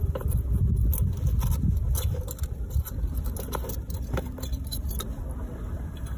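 Wet, rusty hand saw blade being handled as a wire is unwound from it: scattered light metallic clicks and ticks over a low rumble.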